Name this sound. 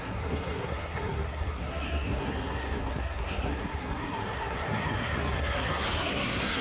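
wind noise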